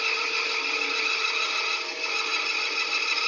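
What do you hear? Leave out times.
Band saw ripping lengthwise through a thick live-edge wooden slab: a steady high whine from the running blade with cutting noise, its strength rising and falling as the wood is fed through.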